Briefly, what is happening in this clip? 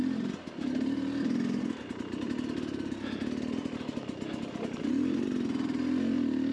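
Sherco 300 SE Factory two-stroke dirt bike engine at low speed in first gear, revving up in short bursts and dropping back to a low putter over and over as it picks its way through tight terrain.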